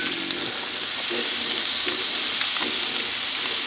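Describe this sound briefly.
Seasoned rockfish fillets and onions frying in a hot pan, a steady loud sizzle.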